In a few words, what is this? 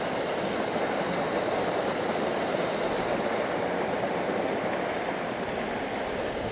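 creek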